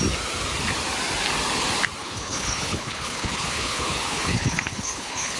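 Outdoor ambience: a steady rushing noise with irregular low buffeting of wind on the microphone, and a few faint short high peeps about every two seconds.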